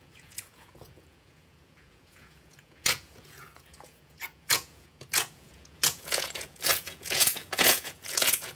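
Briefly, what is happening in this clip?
Silver foil over slime crinkling and crackling as a stamp is pressed into it, over a steady low hum.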